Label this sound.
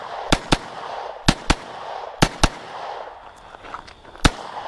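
pistol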